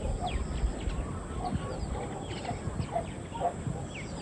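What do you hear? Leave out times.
Rural hillside ambience: birds chirping and calling throughout.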